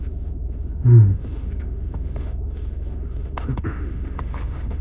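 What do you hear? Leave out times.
Chewing and mouth sounds of a person eating Spam, fried eggs and rice, with small spoon clicks and scrapes against a plastic container.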